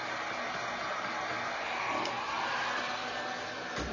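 Handheld heat gun blowing hot air onto a rub-on transfer to soften it so it lifts off easily: a steady rush of fan and air that fades near the end.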